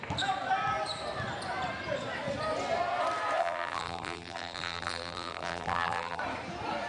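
Indoor basketball game: overlapping voices of players and spectators calling out, with a basketball bouncing on the court now and then, all echoing in a large gym.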